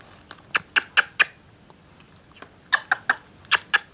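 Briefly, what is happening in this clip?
Caged ringneck parakeet whistling and chattering.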